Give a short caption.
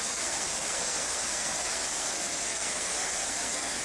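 River water rushing steadily over rocks and small rapids, a constant even rush, with a thin high shrill of insects above it.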